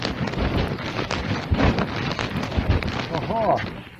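A recorded audio clip playing back: a rough, noisy background with irregular knocks and rustles, and a brief voice near the end.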